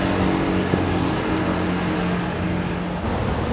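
City street ambience carrying a nearby motor vehicle's engine as a low steady hum, which drops away about three seconds in.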